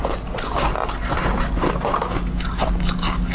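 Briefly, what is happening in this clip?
Close-miked biting and crunching of mouthfuls of powdery freezer frost, with a metal spoon scraping through the frost in the bowl. Dense, irregular crunches throughout.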